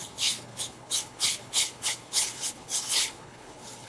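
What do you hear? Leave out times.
Hand rubbing soft chalk pastel into newsprint paper to blend it, in short back-and-forth strokes.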